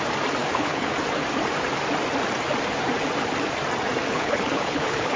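Stream water rushing and splashing over rocks: a steady, even rush of water.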